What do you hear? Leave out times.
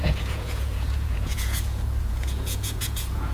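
Light scratching and scraping from hand work on a wooden hand-plane knob.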